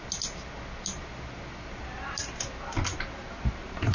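Computer mouse buttons and keyboard keys clicking: about eight sharp, short clicks at irregular intervals.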